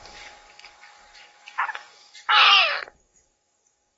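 Kitten meowing: a short mew about halfway through, then a longer, louder mew whose pitch drops at the end.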